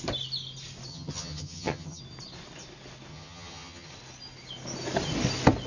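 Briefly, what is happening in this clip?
A large cardboard box being opened by hand: knocks, scrapes and flaps of cardboard.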